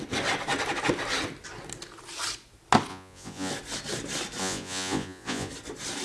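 Hands rubbing and sliding a glued paper cover over book board in irregular strokes, smoothing it down onto the board. Two sharp taps, about two and a half seconds in and near the end.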